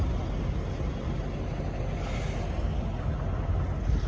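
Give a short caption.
Semi-truck's diesel engine running, a steady low rumble.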